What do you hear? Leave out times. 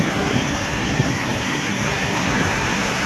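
Ocean surf breaking on a sandy beach: a steady rushing wash that swells louder each time a wave crashes, several times over. Wind rumbles on the microphone underneath.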